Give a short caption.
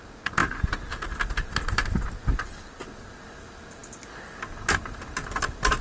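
Hand screwdriver working small screws on a monitor's circuit board and sheet-metal chassis.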